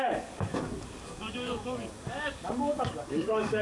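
A football is kicked twice, two sharp thuds about two and a half seconds apart, while players' voices call out on the pitch.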